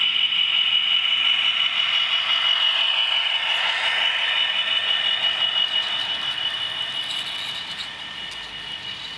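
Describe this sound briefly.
OO gauge model freight train with a Class 66 locomotive running past on the rails: a rushing wheel-on-rail clatter over a steady high whine.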